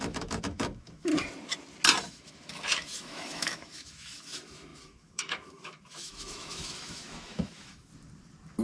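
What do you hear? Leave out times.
Box-end wrench clicking and knocking against the valve adjuster lock nut and rocker arm of an air-cooled VW flat-four as a stubborn lock nut is worked loose, in scattered sharp metallic taps.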